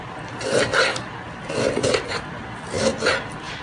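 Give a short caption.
Chef's knife slicing through raw beef and striking a wooden cutting board as the meat is diced into cubes.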